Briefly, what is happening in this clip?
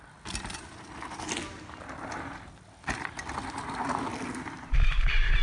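Mountain bikes riding on a dirt trail: tyre noise and small clicks and knocks as riders pass.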